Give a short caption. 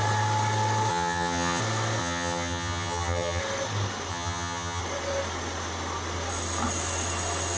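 2016 Audi S4's supercharged 3.0-litre V6, with a stage 1 tune and an aftermarket intake, running while driving, heard from under the engine: a steady low drone that steps down in pitch a couple of times.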